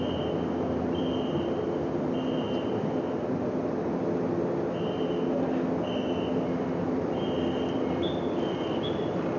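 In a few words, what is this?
high call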